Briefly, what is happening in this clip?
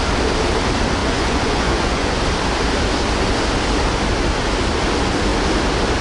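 Steady loud rushing of wind and sea on the open deck of a ferry under way.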